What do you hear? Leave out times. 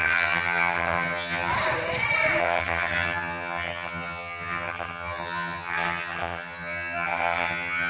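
A basketball bouncing on a hardwood gym floor during play, with players' and spectators' indistinct voices throughout, in an echoing hall.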